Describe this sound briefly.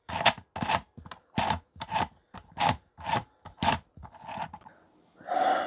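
3D-printed opposed-piston compressed-air engine at 20 psi.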